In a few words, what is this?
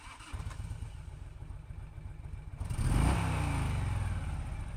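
motorcycle engine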